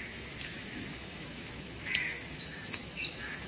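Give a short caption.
Outdoor ambience: a steady high insect drone, a bird giving a few short harsh caws, and occasional sharp crackles from a small fire of dry twigs.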